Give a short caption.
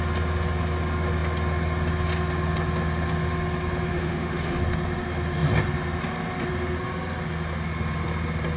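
Caterpillar 305.5E2 mini excavator's diesel engine running steadily under digging load.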